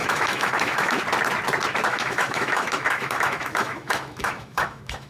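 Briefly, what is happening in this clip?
Audience applauding.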